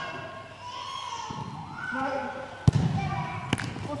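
A futsal ball kicked on the court: a sharp thump about three seconds in, then a lighter knock shortly after, over players' shouting.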